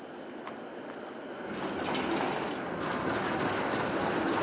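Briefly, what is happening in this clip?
City tram passing close by on a snowy street.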